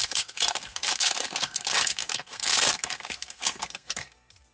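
Foil wrapper of a trading-card pack being torn open and crinkled by hand, a dense crackling that stops about four seconds in.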